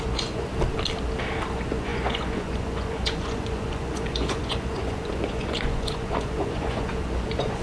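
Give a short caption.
Close-miked chewing of juicy churrasco steak eaten by hand: irregular wet mouth clicks and smacks, some sharper than others. A faint steady hum runs underneath.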